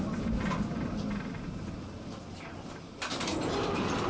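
Tram running with a low rumble that fades as it slows. About three seconds in, the doors open with a sudden burst of noise and clicks.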